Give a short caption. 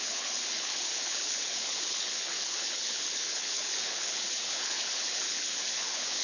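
Steady, even hiss of hundreds of die-cast toy cars rolling down plastic tracks and riding the conveyor lifts of the Metropolis II kinetic sculpture.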